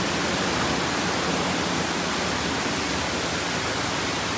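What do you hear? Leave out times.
D&S IQ Express ST automatic car wash machine running: a loud, steady rush of spray or air with a faint low hum underneath.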